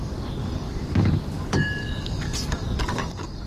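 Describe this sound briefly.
Paddling a 10-foot plastic Pelican kayak: water splashing and lapping at the hull over a steady low rumble.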